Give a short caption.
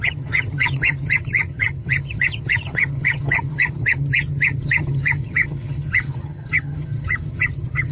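Newly hatched Pekin ducklings peeping in rapid runs of short, high peeps, which come in three spells.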